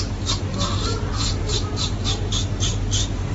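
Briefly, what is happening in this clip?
Gillette double-edge safety razor scraping through a day's stubble under shaving-soap lather, in runs of short, quick strokes with brief pauses between them.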